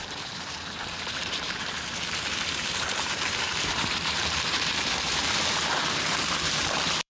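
Bentley Bentayga's tyres hissing and crackling through wet mud and gravel as it approaches, growing steadily louder, then cutting off abruptly near the end.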